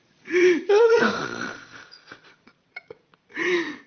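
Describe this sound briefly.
Three short wordless bursts of a person's voice separated by silence.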